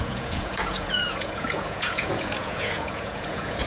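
Wet chewing and mouth sounds of someone eating, with a few light clicks of a metal fork against a plate, the sharpest a little over half a second in, followed by a brief ringing squeak.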